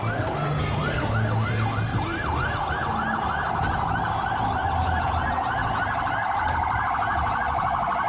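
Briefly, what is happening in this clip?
Police vehicle sirens.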